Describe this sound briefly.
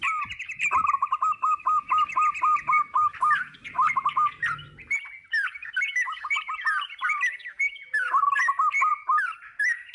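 Yellow-vented bulbuls chattering: several birds' rapid, overlapping calls running almost without a break.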